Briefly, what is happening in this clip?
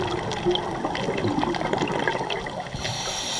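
Scuba breathing through a regulator, heard underwater.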